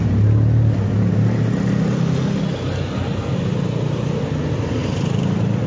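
Motorcycle and scooter engines running close by in street traffic, a steady engine note that shifts slightly in pitch, over low rumble.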